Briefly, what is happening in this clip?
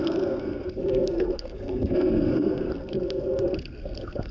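Muffled underwater sound picked up by a camera moving through the water over a reef.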